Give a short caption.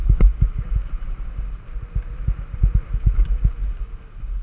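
Mountain bike rolling over a bumpy dirt trail, heard close up: a steady low rumble with frequent knocks and rattles as it jolts over the ground.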